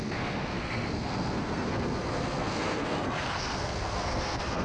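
Wind buffeting the microphone of a skier's camera at speed, with skis scraping and carving over chopped-up snow, loud and steady.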